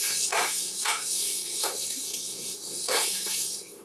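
Whiteboard duster wiping marker writing off a whiteboard, in a series of short rubbing strokes with brief pauses between them.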